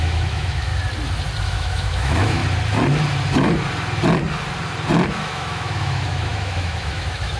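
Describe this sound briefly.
GM LS-series V8 with individual throttle bodies running at a slightly raised idle while the throttle bodies are balanced side to side.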